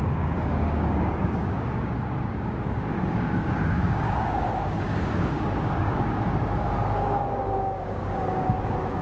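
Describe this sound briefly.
Wind rushing over the microphone together with the jet engines of Airbus A320-family airliners landing in a crosswind.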